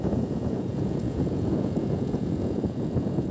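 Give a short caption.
Motorcycle under way at road speed: a steady, loud drone of engine and wind rumble on the microphone.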